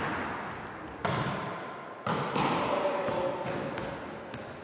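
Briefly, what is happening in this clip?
Volleyballs being spiked and slapping off the sports-hall floor.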